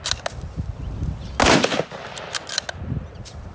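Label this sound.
rifle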